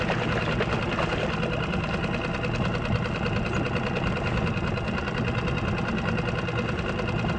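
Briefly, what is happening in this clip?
Small outboard motor running steadily at low speed, an even mechanical rattle that holds unchanged throughout.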